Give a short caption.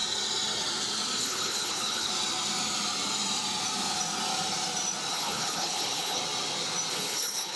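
BR Standard 4 class 2-6-4T steam tank locomotive and its train running into a station and slowing, with squeals that fall in pitch as it slows.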